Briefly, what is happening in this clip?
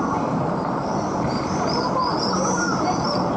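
Birds chirping in short high calls over a steady low city hum.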